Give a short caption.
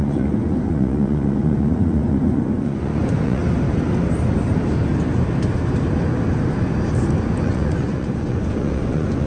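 Steady cabin noise of an Airbus A380 airliner in cruise: engine and airflow noise, heaviest in the low range, with no change in level.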